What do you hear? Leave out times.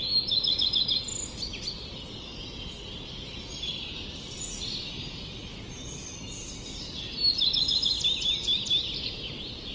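Small birds chirping and trilling.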